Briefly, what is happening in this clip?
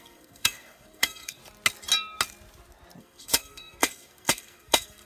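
Steel blade of an East German entrenching tool chopping into a pine tree trunk like an axe: about ten sharp, evenly paced strikes, each with a brief metallic ring.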